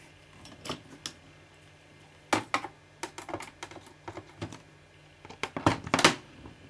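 Sharp clicks and taps of hard plastic from hands and a small screwdriver working at the screws of an Apple keyboard's plastic casing. They come scattered and in short runs, loudest about six seconds in.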